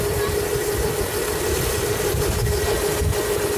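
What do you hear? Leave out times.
Kids' electric ride-on driving at speed.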